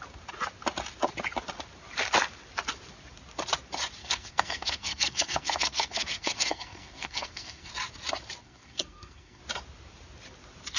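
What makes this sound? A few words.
brush scrubbing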